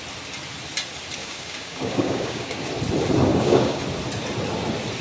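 Steady rain falling, with a roll of thunder that comes in about two seconds in and swells to its loudest a second or so later.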